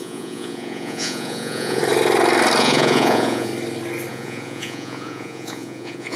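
A motor vehicle passing by: its engine and road noise swell up about one and a half seconds in, peak, and fade away over roughly two seconds, over a faint background with a few small clicks.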